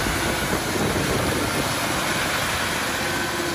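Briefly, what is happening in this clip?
Belarus 1523.3 tractor's diesel engine running after starting, as the tractor drives down off a trailer.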